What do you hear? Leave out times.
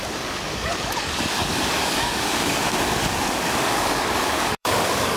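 Ocean waves breaking and washing up a pebble beach, a steady hiss of surf over the stones.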